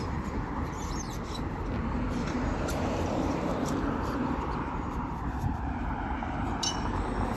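City street ambience: a steady low rumble of traffic with a few faint scattered clicks.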